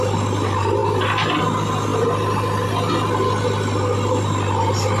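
JCB 3DX backhoe loader's diesel engine running steadily while soil pours from its bucket into a tractor trolley, with a brief rush of falling soil about one and a half seconds in.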